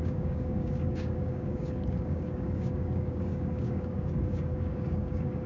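A steady low hum with a faint constant tone, from a running room appliance, with a few faint soft clicks of a cat licking its paw as it washes its face.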